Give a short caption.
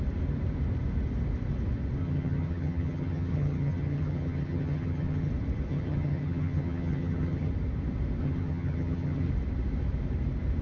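Steady road and engine noise inside a moving car's cabin while cruising on a highway, mostly a low rumble.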